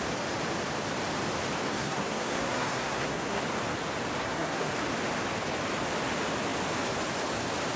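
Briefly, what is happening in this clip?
Fast mountain creek rushing in whitewater cascades over and between boulders: a loud, steady rush of water.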